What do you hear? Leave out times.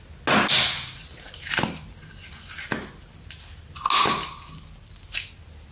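Slime squeezed and pulled apart by hand, giving irregular sharp pops and crackles as trapped air bursts, a few of them longer and louder.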